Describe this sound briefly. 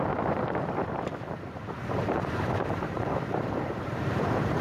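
Wind rushing over the microphone of a moving motorbike, a steady droning with road noise beneath it.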